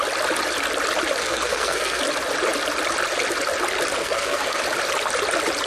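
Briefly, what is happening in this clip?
Shallow mountain stream running over rocks and stones, a steady babbling rush of water.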